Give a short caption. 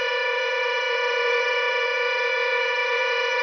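Electromechanical warning siren with twin horns, sounding on a routine test and heard loud from right underneath.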